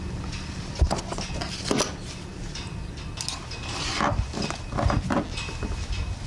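Metal clips of a sailing safety harness tether clinking and clicking as the tether is handled and clipped toward the jack stay, with one sharp click a little over half a second in and a run of clinks in the second half, over a steady low rumble.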